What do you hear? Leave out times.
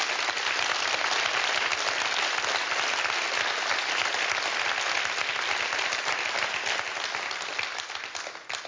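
Audience applauding.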